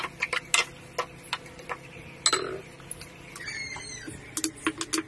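A spatula clicking and scraping against a wok during stir-frying, in irregular sharp taps a few times a second.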